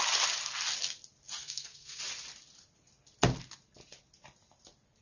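Cellophane wrapping crinkling and rustling as plastic pill organizers are handled, densest in the first second and then dwindling to faint scattered rustles. A single sharp plastic knock about three and a half seconds in.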